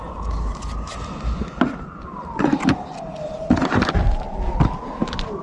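A siren wailing, its pitch slowly rising and falling in cycles of about four seconds, with scattered sharp clicks and knocks of hand work close by.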